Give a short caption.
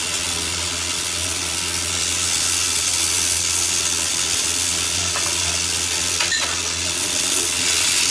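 Shishito peppers and chikuwa sizzling in a frying pan as they are stirred with chopsticks, with a few light clicks of the chopsticks against the pan. Under it runs a steady low hum.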